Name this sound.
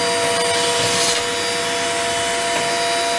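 vacuum cleaner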